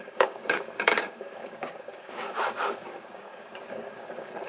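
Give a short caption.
Kitchen food-prep sounds.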